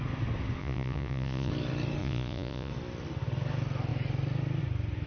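Motorcycle engine running steadily as the bike is ridden, heard from the pillion seat with a rapid, even firing pulse.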